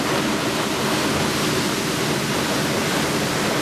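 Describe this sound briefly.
Steady rushing noise of sea waves and wind, with no distinct strokes or tones in it.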